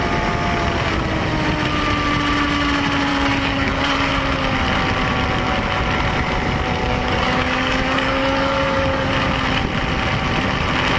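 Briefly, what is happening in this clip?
Triumph Speed Four's 599 cc inline-four engine running hard, recorded onboard.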